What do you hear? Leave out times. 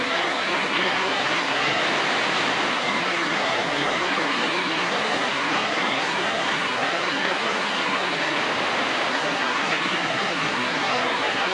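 San Antonio Falls running at unusually high flow: a steady rush of water pouring down the rock face and splashing onto the stones at its foot.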